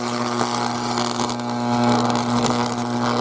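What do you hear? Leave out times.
High-voltage arc driven by a stack of microwave oven transformers, burning through a flat-screen TV's circuit boards.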